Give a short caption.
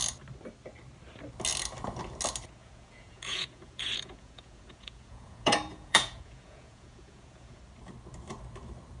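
Hand socket ratchet wrench clicking in short runs with pauses between as bolts are loosened on a mini bike's small single-cylinder engine.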